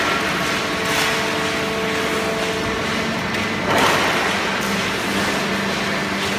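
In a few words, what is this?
baler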